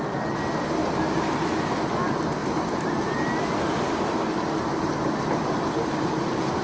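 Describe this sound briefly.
Steady background rumble of distant traffic with a faint steady hum.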